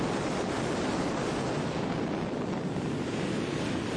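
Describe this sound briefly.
Rushing airflow over a hang glider in flight, blowing across the wing-mounted camera's microphone.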